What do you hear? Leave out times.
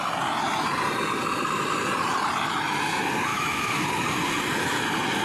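A hand-held gas torch flame hisses steadily while heating a copper pipe union and melting solder wire into the joint.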